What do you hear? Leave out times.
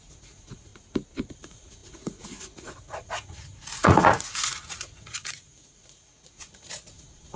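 Glossy slime being mixed and squished, making sticky clicks and crackles.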